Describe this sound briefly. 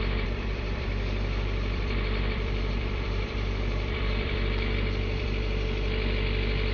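Sailboat's inboard engine running steadily as the boat motors along, a constant low hum with no change in speed.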